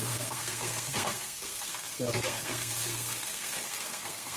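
Food frying in hot oil in a pan with a steady sizzle, stirred with a spatula, with short scraping noises against the pan.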